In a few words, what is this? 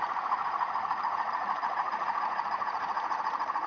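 model train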